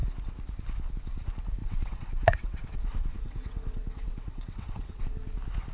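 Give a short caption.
Steady rhythmic thumps and scuffs of footsteps walking on a dirt trail.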